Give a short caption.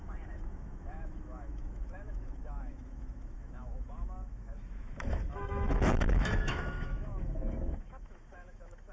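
Dashcam audio of a car in traffic: steady low cabin and road rumble.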